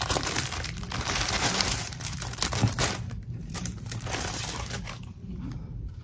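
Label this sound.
plastic bag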